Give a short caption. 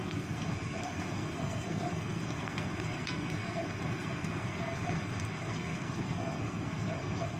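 Sliced shallots, garlic and ginger sizzling steadily in hot oil in a wok, stirred with a wooden spatula that now and then clicks sharply against the pan.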